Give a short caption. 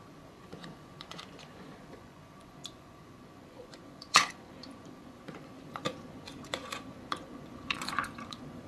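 Small plastic scoop net clicking and knocking against a plastic bowl and floating plastic toy turtles as it is swished through water: irregular sharp taps, some much louder than others, over light sloshing.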